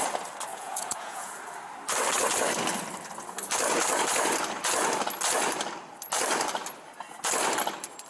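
Close gunfire from an AR-style patrol rifle: about seven loud shots, spaced a second or two apart, each trailing off in a long echo.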